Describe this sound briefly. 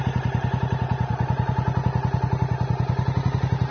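Honda XL600R's air-cooled single-cylinder four-stroke RFVC engine idling steadily.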